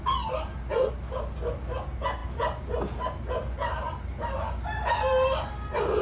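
Animal calls: a quick run of short high-pitched calls, a few a second, then two longer, louder drawn-out calls near the end.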